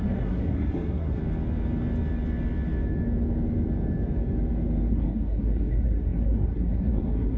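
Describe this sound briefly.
Airbus A320-232 cabin noise: a loud, steady jet-engine and airflow rumble, heaviest in the bass, with a hum that swells and fades.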